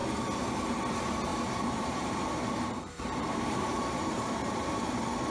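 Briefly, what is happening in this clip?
Pressure-washer steam cleaner running: a pressure washer feeding a rosebud-torch-fired mono-tube boiler, with steam jetting from the nozzle.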